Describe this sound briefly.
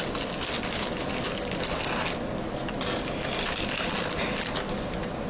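Plastic zip-top bag of Perler beads crinkling faintly as hands open it and dig beads out.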